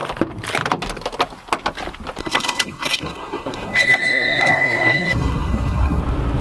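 Clicks and knocks of someone getting into a Ram ProMaster van and putting the key in, then a steady high dashboard chime and the engine starting about five seconds in, settling into a steady low idle.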